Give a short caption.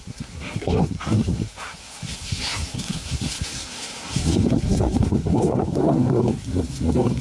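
Rustling and crackling of dry grass and brush as a Bernese mountain dog puppy pushes through the undergrowth close by, with heavy rumbling noise on the microphone.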